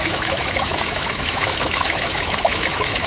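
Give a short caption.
Running water trickling steadily.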